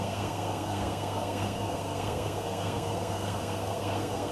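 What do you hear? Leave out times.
Two front-loading washing machines in their final spin, a Miele W5748 spinning up for its final burst and a Whirlpool AWM 1400 spinning at low speed, giving a steady hum and whir. A few faint high clicks come through it.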